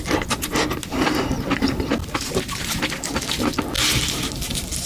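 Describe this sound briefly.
Close-miked eating sounds: crunchy bites and steady chewing of crispy, crumb-coated fried sticks and corn dogs, a dense run of irregular crackles and crunches with no speech.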